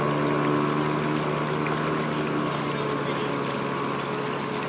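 Small motorcycle engine running as the bike rides away through floodwater, its hum fading out about halfway through, over a steady high hiss.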